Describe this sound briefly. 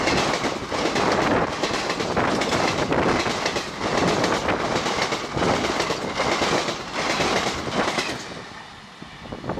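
A WDG diesel locomotive's horn sounds two long chord blasts.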